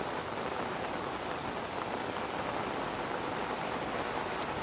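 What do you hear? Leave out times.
Heavy rain falling steadily, a dense even patter of a downpour, with the rain drumming on an umbrella held overhead.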